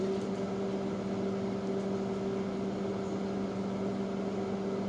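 A steady machine hum with two steady tones, one low and one about an octave higher, and no knocks or bumps.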